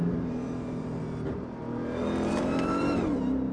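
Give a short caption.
Supercharged V8 of a 1,000 hp Dodge Charger under way, with supercharger whine over the engine note.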